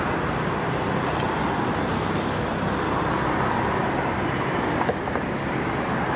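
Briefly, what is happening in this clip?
Steady rumble of a passenger train's coaches rolling past on the track, blended with surrounding traffic noise.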